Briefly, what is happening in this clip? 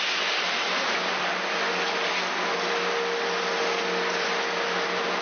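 Kobelco 350 excavator's diesel engine running steadily at a work site.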